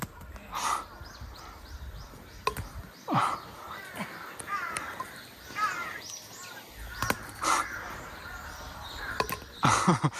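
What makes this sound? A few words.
crow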